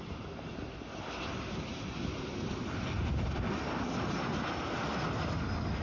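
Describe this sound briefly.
Jet airliner passing low overhead on approach to land. Its engine noise builds, peaks as it passes and slowly eases, with high whines that fall in pitch as it goes by.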